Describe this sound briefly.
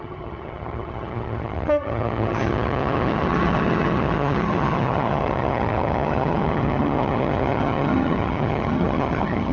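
Diesel-hauled intermodal container freight train approaching and passing close by.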